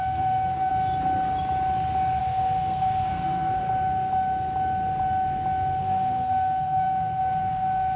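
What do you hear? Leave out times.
Freight wagons of a parcel train rumble through a level crossing while the crossing's warning alarm sounds one steady tone.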